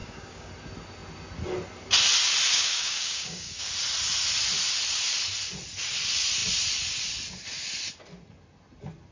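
C11 tank steam locomotive pulling away slowly, with a loud hiss of steam blowing from its cylinder drain cocks that starts suddenly about two seconds in, swells and eases in three surges, and cuts off sharply about six seconds later.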